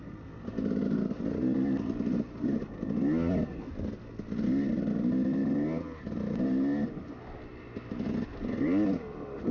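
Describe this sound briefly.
Husqvarna TC 300 dirt bike engine revving up and down as it is ridden, the pitch rising and falling over and over.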